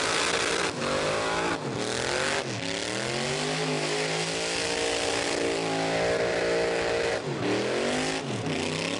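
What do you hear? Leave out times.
Pickup truck doing a burnout: its engine revs up and drops back again and again, over the hiss of spinning rear tyres.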